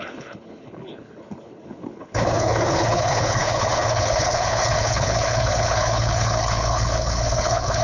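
After a couple of fairly quiet seconds, an abrupt cut brings in the loud, steady running of a low-flying Mil Mi-17-type helicopter: a constant low hum with a steady mid-pitched whine over a hiss.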